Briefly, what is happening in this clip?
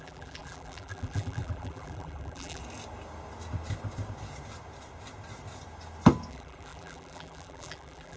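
Handling noise at a decade resistance box's switch panel while its contacts are cleaned.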